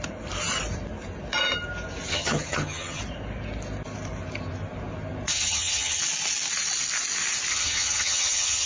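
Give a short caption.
Chicken breasts searing in a hot pan.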